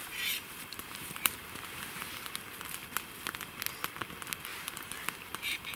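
Small wood campfire of twigs and branches crackling, with irregular sharp pops over a soft hiss and one louder pop about a second in.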